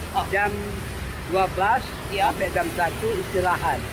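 A man and a woman talking in Indonesian, over a steady low rumble of street traffic.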